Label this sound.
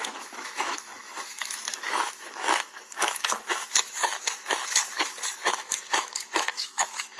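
ice chewing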